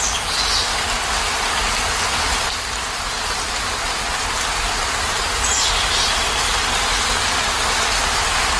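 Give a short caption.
Steady rain over a low, constant rumble.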